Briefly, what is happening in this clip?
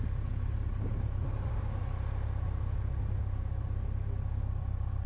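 Vehicle on the move: a steady low rumble of engine, road and wind noise.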